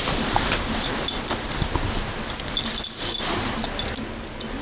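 A dog chewing and mouthing a plush bee toy, with soft rustling and several short bursts of light metallic jingling.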